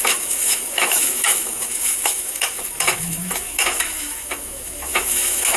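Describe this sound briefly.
Kimchi fried rice being stir-fried over raised heat.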